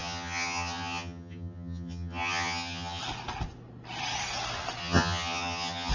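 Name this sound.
RC car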